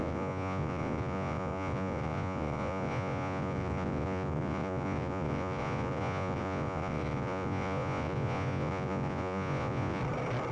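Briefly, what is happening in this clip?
Loud, steady rush of wind over the microphone of a camera riding on a moving bicycle, with a steady low hum beneath it.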